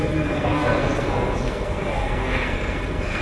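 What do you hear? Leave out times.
Indistinct voices of several people talking over a steady low room rumble.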